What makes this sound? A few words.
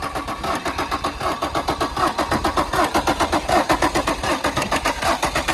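car engine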